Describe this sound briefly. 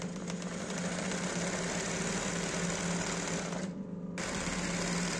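Industrial golabetooni (chain-stitch embroidery) machine running steadily as fabric is stitched freehand in a hoop, with a constant motor hum under the needle's rapid running.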